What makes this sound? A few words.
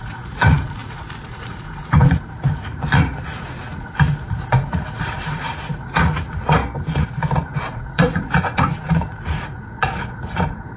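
frying pan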